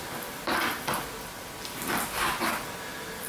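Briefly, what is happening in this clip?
Kitchen knife cutting raw pork into cubes on a plastic cutting board.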